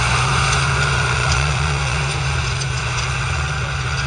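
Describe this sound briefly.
John Deere 2130's 3.9-litre four-cylinder diesel engine running steadily at idle.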